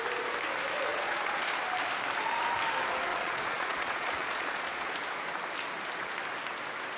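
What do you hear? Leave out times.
Concert hall audience applauding.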